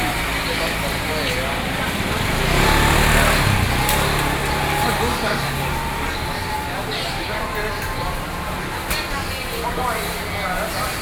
Sanfeng Central St., Kaohsiung City - Shopping Street
Traditional goods and food shopping street, Traffic Sound
Kaohsiung City, Taiwan, 16 May 2014